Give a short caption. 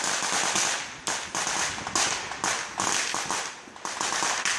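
Many firecrackers and fireworks going off at once in a dense, continuous crackle of pops.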